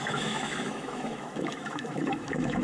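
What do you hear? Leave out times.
Scuba diver breathing through a regulator, heard underwater.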